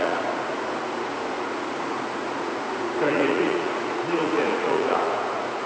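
A steady hiss of background noise, with faint, indistinct voices a few times, mostly in the second half.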